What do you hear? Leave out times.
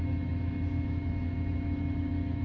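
Aircraft engine noise heard from inside the cabin: a loud, steady drone with several steady whining tones above it.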